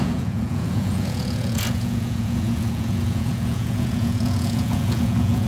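Car engine running at a steady speed, its pitch holding level, with a faint click about one and a half seconds in.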